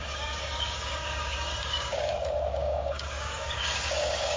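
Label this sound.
RC excavator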